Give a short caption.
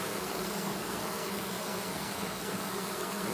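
A freshly captured honey bee swarm buzzing: a steady, even hum of many bees.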